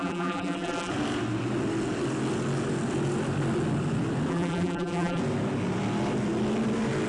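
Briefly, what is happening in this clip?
A pack of BriSCA F1 stock cars' V8 engines racing, several loud engine notes overlapping and rising and falling as the cars lap the oval.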